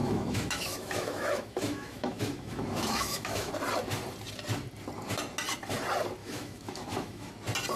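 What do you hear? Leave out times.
Metal spatula scraping and clinking against an aluminium pot as thick marinated meat is stirred and turned to sauté it, with irregular knocks and scrapes throughout.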